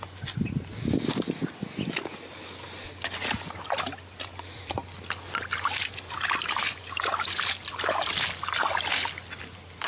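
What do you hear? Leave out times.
Hands and a metal trowel digging in wet mud and puddle water: many short scrapes, squelches and sloshes.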